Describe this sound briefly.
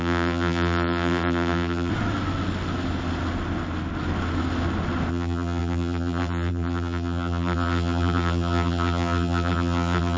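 Model airplane's motor and propeller running steadily, heard from a camera on board with air rushing past.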